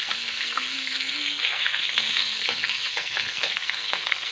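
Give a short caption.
Rellenong bangus (stuffed milkfish) frying in hot oil in a pan: a steady sizzle thick with fine crackling spatters throughout.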